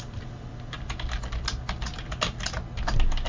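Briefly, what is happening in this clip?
Computer keyboard being typed on.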